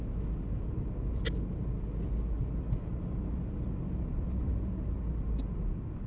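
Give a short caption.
Car interior noise while driving on a snow-covered road: a steady low rumble of engine and tyres.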